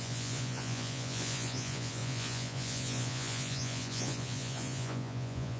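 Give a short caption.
Cloth duster wiping chalk off a chalkboard: repeated swishing rubbing strokes over a steady low hum.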